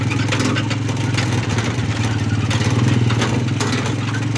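A small vehicle engine running steadily while driving slowly over a rough rocky dirt road, with irregular clatters and rattles from the body jolting on the stones.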